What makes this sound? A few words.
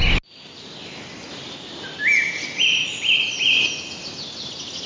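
songbird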